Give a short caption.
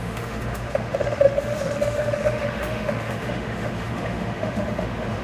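Stout being drawn from a nitro beer tap into a pint glass.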